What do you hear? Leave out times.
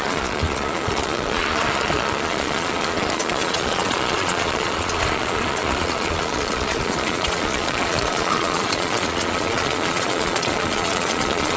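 Sauce simmering and bubbling around tuna steaks in a nonstick wok, with a thin steady whine.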